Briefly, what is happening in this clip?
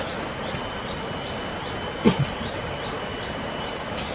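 Steady outdoor ambience of river water running, with insects chirping in a fast regular series of short high notes.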